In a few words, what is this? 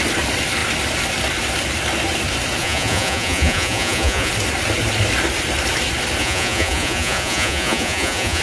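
washing machine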